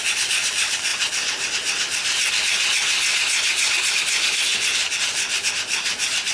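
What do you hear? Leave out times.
Hand sanding a doll's head thickly coated with filler, using a small piece of sandpaper: quick, scratchy back-and-forth rubbing strokes.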